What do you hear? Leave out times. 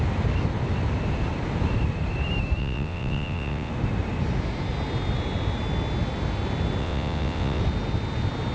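Steady wind noise buffeting the microphone of a camera carried on a hang glider in flight, with thin high tones coming and going over it.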